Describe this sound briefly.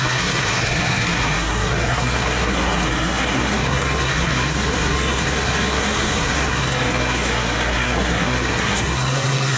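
Tractor engine running hard under load while pulling a plough, heard from inside the cab: a loud, steady drone that swells slightly now and then.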